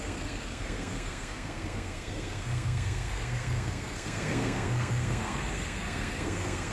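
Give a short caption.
Staged earthquake special effects: a loud, continuous rumbling and rushing noise.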